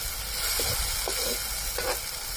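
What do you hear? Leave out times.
A freshly added ginger, garlic, mint, onion and tomato paste sizzles in hot oil in a black metal kadai. A perforated metal ladle scrapes and taps the pan at irregular moments as the masala is stirred.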